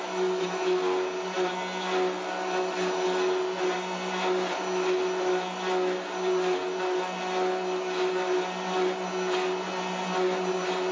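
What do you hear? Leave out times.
Router motors of a gunstock copy-carving machine running steadily at high speed as the cutters carve walnut rifle-stock blanks, a constant whine over the noise of cutting.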